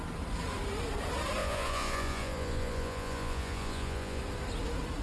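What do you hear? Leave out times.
Small HK 250 quadcopter's electric motors and propellers buzzing in flight.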